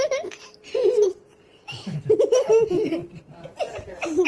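Children laughing and giggling in short bursts, the longest run about halfway through.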